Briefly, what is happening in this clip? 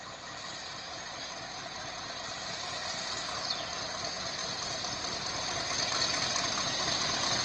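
Class 50 diesel locomotive, with its English Electric 16-cylinder engine, approaching under power. Its engine and running noise grow steadily louder as it nears.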